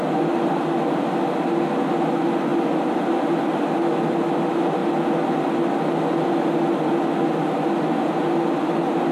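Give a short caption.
Cooling fans of an SGI Onyx2 running steadily: a constant whirring hum with a couple of steady tones in it.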